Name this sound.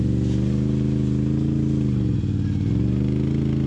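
ATV engine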